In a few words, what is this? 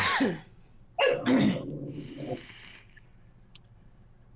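cough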